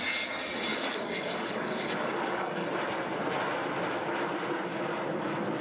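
Avro Vulcan bomber's four Rolls-Royce Olympus jet engines running loud and steady as the aircraft flies overhead in a banking turn, a dense jet rush with a faint high whine fading out in the first second.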